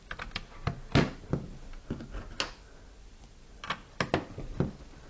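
Plastic LEGO bricks clicking and tapping as pieces are picked up and pressed onto a model: a few scattered short clicks, the sharpest about a second in, with a small cluster about four seconds in.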